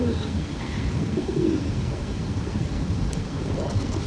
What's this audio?
Soundscapes > Nature
Ambisonics Field Recording converted to B-Format. Information about Microphone and Recording Location in the title.